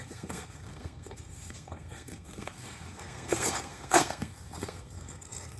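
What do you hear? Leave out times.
Cardboard mailer box being opened by hand.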